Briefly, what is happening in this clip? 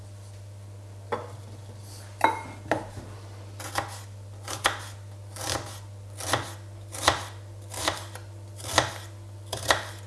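Kitchen knife chopping a red onion on a wooden cutting board.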